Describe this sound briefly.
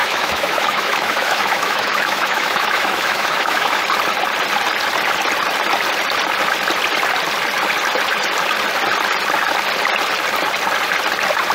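Small spring-fed creek trickling and splashing over rocks in a shallow cascade, steady throughout.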